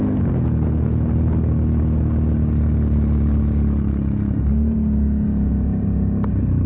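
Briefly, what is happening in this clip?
Can-Am Outlander 650 XMR ATV's V-twin engine running through an MBRP aftermarket muffler under way, its pitch rising and falling with the throttle and dropping off sharply several times as the rider lets off and gets back on the gas.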